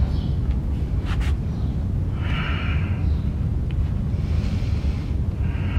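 A woman breathing audibly in and out while holding downward dog: several soft, hissy breaths over a steady low rumble, with a couple of short clicks a little over half a second in.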